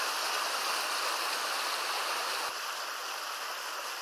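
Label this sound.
river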